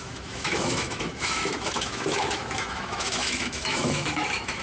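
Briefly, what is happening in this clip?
Aluminium drink cans clinking and clattering as they are put into a Tomra T-90 reverse vending machine's intake and ride its conveyor, with irregular sharp knocks throughout.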